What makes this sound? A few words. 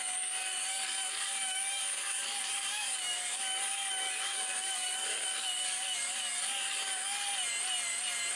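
mixer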